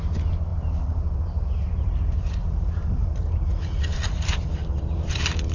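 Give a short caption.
Steel shovel digging into soft compost and soil, with irregular scrapes and knocks of the blade. A steady low rumble runs underneath.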